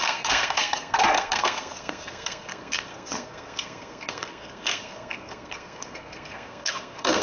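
Close-miked eating: a spoon scraping a disposable food container and the sharp clicks of chewing, densest in the first two seconds and sparser after, with one louder burst about seven seconds in.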